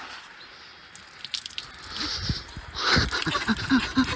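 Water pouring out of a plastic water bottle. It starts with a faint trickle, and from about halfway through it glugs loudly in quick pulses as air gulps back into the bottle.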